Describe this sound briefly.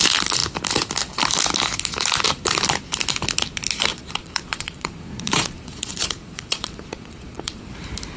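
Foil trading-card pack wrapper being torn open and crinkled in several bursts of crackling, with a few sharp taps between them.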